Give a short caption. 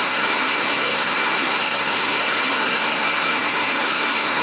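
CO2 laser cutter running as it cuts a gear out of acrylic sheet.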